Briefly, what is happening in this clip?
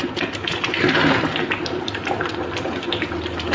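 Thick gajrela, a carrot, rice and milk pudding, bubbling in a karahi while a spatula stirs it, with many irregular pops and clicks over a steady simmering hiss.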